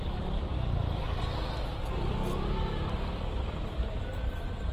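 Street traffic noise: a steady low rumble of passing and idling vehicles, with faint voices in the background.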